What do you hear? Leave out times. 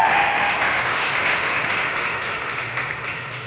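A small audience applauding.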